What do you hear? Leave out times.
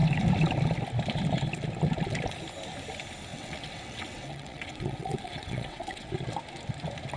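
Scuba diver's breathing heard underwater through a camera housing.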